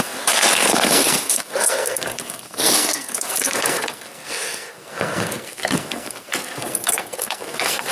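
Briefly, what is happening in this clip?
Irregular rustling, small knocks and light metallic jangles as gear is handled on a snowmobile and snow is brushed off it; the engine is not yet running.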